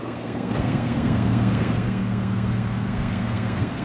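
Pilot launch passing at speed, its engine a steady low drone that swells about a second in, over the wash of its wake breaking on the river bank.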